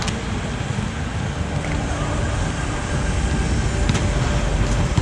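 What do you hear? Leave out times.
Steady low rumble in a large volleyball dome.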